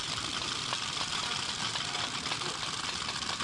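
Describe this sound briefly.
Many paintball markers firing across the field at once: a dense, unbroken stream of rapid pops and clicks with no pause.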